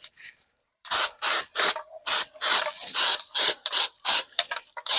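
Aerosol can of undercoating sprayed in short, rapid hissing bursts, about three a second, starting about half a second in.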